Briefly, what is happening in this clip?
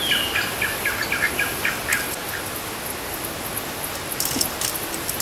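Coturnix quail calling softly while feeding.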